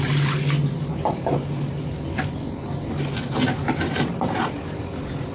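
Water in a wok of sautéed vegetables, hissing briefly at first, then a spatula knocking and scraping against the wok a few times as the broth is stirred.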